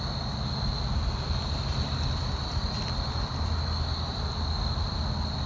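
Crickets trilling in a steady, unbroken high-pitched chorus, faint, over a low rumble.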